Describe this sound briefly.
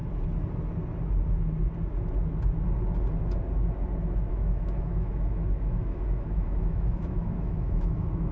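Steady low road rumble of a car driving, heard from inside the cabin, with a few faint clicks.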